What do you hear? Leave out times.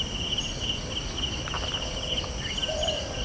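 Steady, fast-pulsing trill of an insect chorus.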